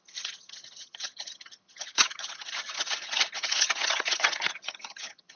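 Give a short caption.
Yu-Gi-Oh! booster pack's foil wrapper being torn open and crinkled.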